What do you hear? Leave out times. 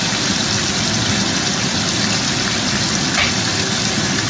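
Pork rib pieces sizzling steadily in oil in a skillet as they brown.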